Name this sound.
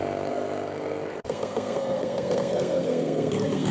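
motorcycle engine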